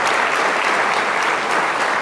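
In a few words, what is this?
applause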